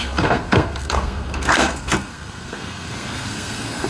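A car door being opened and shut: several clicks and clunks in the first two seconds, over a low engine hum that fades about two seconds in.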